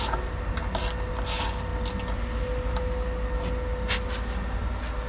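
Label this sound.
wrench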